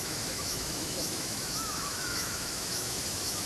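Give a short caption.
A steady high drone of summer insects.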